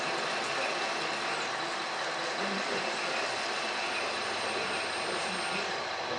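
Radio-controlled model excavators working: a steady mechanical hiss and rumble, with a high-pitched whine that rises, holds for about two seconds and drops away, twice.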